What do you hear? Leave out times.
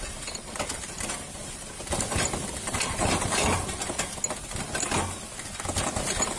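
Wooden bullock cart rolling along, its wooden spoked wheels and timber body creaking, clattering and knocking in an irregular run of clicks.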